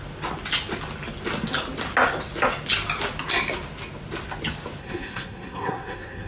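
Eating sounds: scattered, irregular sharp clicks and smacks of chewing and of fingers picking at food on the plates.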